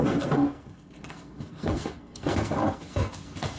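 A cardboard box and a plastic-bagged carburetor being handled on a table: crinkling and rustling of packaging, with several sharp knocks.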